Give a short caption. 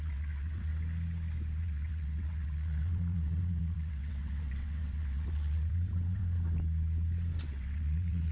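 Modified Jeep Wrangler's engine running at low revs as it crawls over rocks.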